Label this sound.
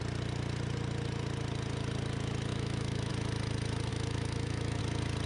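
engine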